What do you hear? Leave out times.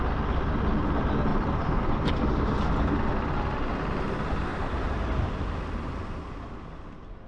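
Class 121 'Bubble Car' first-generation diesel railcar running close by.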